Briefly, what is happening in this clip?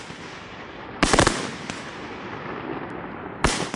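Aerial fireworks shells bursting.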